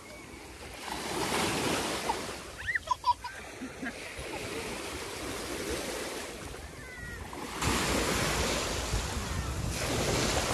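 Shallow sea water washing and splashing in surges every couple of seconds as small waves come in. Wind rumbles on the microphone from about two-thirds of the way through.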